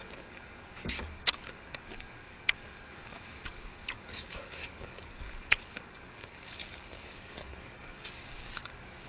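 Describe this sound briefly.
Close-miked eating of spicy steamed gazami crab: chewing and sucking at crab pieces, with scattered sharp clicks and smacks.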